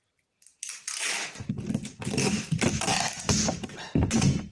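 Adhesive tape being pulled off its roll in rasping pulls, starting about a second in.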